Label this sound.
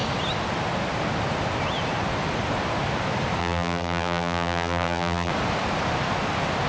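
birds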